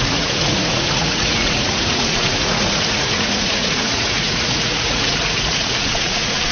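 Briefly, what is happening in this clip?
Water splashing and trickling down a small rock waterfall in an ornamental water feature.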